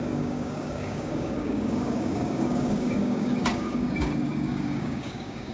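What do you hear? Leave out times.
Vintage-style Lisbon street tram running past close by, its electric motor humming steadily over the rumble of steel wheels on the track.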